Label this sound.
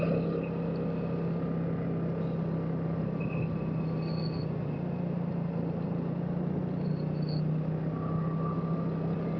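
scooter engine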